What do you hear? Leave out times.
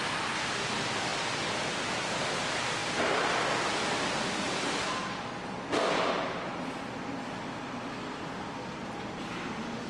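A loud, steady hiss of broad noise with no clear pitch.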